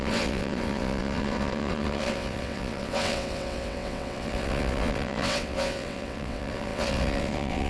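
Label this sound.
tractor shredder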